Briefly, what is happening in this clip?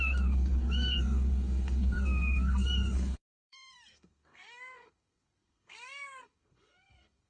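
Kittens mewing.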